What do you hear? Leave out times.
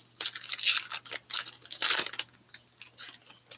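Trading cards and a foil pack wrapper being handled.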